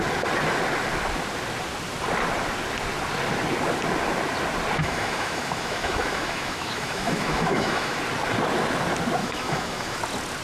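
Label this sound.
ambience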